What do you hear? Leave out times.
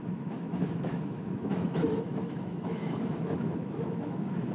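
R142 subway car running at speed on elevated track, heard from inside: a steady rumble of wheels on rail with clickety-clack over joints and switches.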